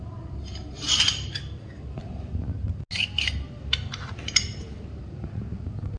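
Steel slide of an Astra 4000 Falcon pistol scraping along its frame about a second in, then several short, sharp metal clicks as the parts are fitted together and handled.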